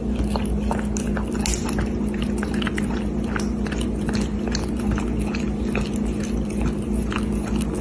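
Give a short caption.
Poodle licking food off a plastic spoon: faint, quick wet licks and mouth smacks over a steady low hum.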